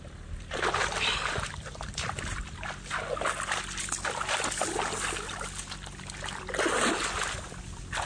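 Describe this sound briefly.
Hands and a bamboo stick splashing and squelching in shallow muddy water, in irregular bursts, while someone gropes through the mud.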